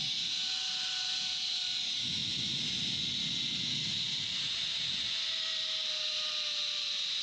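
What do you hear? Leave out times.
Zip-line trolley running fast along the steel cable: a loud, steady hiss with faint whining tones, one slowly falling in pitch.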